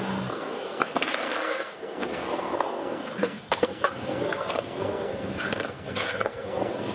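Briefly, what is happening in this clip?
Skateboard rolling and carving around a concrete bowl: continuous wheel noise on the concrete with sharp clacks and scrapes scattered throughout as the board hits the coping and lands.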